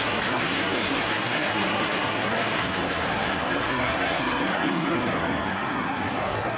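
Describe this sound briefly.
Airbus A380's four jet engines at takeoff thrust.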